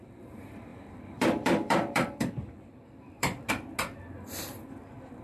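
An egg tapped against the rim of a ceramic bowl to crack its shell: a quick run of about five sharp taps, then about four more a second and a half later.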